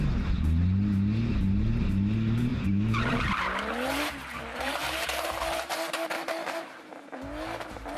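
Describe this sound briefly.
Turbocharged BMW M50B25 straight-six revving up and down over and over while the car drifts.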